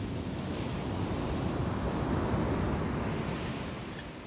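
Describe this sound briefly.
Ocean surf breaking on a sandy beach: a steady rushing wash that dips briefly.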